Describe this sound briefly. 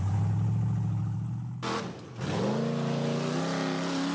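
A motor running steadily and revving.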